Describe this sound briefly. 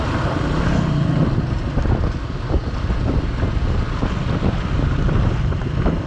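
Motorcycle engine running steadily while riding along a bumpy dirt road, with wind buffeting the microphone and scattered knocks from the rough surface.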